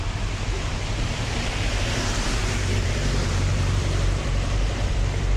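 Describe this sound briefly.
Rain and rush-hour traffic on a wet city street.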